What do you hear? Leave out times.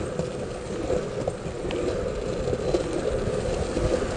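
Wheels rolling on street pavement: a steady rumble that grows slowly louder as the camera moves along.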